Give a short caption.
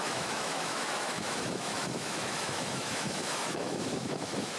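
Wind buffeting the microphone over the rushing of a rough sea with whitecapped waves, rising and falling in gusts.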